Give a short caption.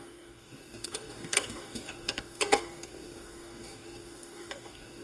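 Scattered light clicks and taps of small metal and plastic parts as hands handle and work the exposed tonearm and cueing linkage on the underside of a Technics SL-1301 turntable, over a faint steady hum.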